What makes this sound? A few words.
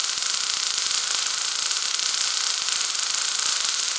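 welding arc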